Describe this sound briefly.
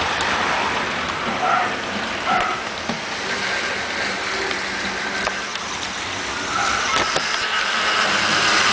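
HO-scale model passenger train running on its track.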